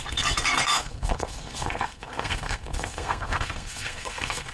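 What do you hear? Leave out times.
Hands working on a DIY guitar effect pedal at a desk.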